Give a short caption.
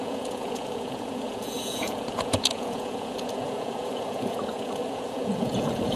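Underwater sound around a scuba diver: a steady wash of water noise.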